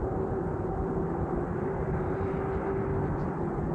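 Steady distant highway traffic, an even rumbling hiss with a faint steady hum running through it.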